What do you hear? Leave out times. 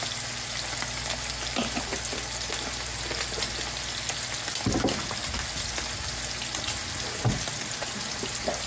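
Two bone-in rib steaks sizzling steadily in hot fat in a nonstick frying pan, with a scatter of sharper clicks and pops.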